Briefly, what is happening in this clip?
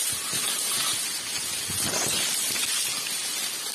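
Sugarcane leaves rustling and scraping against a bullock-drawn bed-raising implement and its wooden yoke as it pushes through the cane rows.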